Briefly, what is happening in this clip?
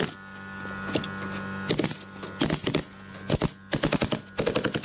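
Pneumatic stapler firing in rapid bursts of several shots each, fastening metal lath to the wall, over a steady hum.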